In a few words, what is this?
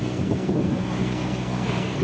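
motorboat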